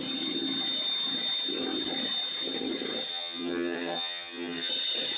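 Electric hand mixer running with its whisk beaters in a stainless steel bowl, a steady high motor whine over the uneven churning and scraping of the beaters in the mixture.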